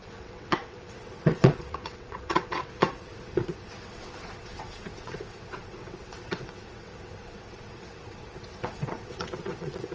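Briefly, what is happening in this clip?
Handling noises.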